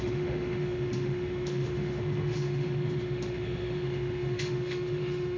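A steady electrical hum, with a few light, sharp clicks of metal forks against ceramic plates as noodles are eaten.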